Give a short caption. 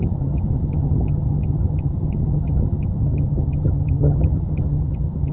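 Low rumble of a car rolling slowly down a street, heard from inside, with a couple of dull thumps.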